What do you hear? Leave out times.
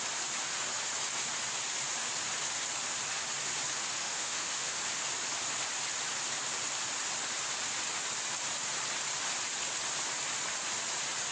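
Heavy rain falling steadily on a corrugated roof, with water pouring off the roof edge in streams.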